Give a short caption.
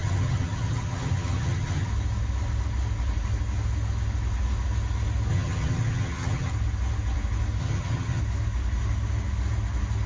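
1969 Chevelle SS 396's big-block V8, running on Holley Terminator Stealth fuel injection, idling steadily with a low, even sound.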